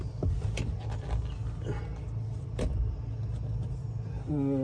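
A few light clicks and rattles as the rubber shift boot and its metal trim plate are lifted off the floor shifter of a 1984 Chevy S10. Near the end a short, steady pitched hum sounds for under a second.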